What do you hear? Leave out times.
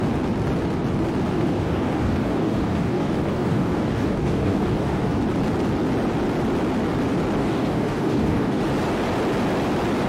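Mascletà firecrackers exploding in an unbroken, very loud barrage, the bangs so dense they run together into one continuous din.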